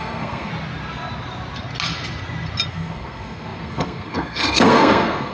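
Paintless dent repair glue pulling: a few light clicks as the slide-hammer dent puller is fitted to a glue tab on the car panel, then near the end one sharp, loud snap as the hammer is jerked and the tab pops off the metal, with a brief ringing tail.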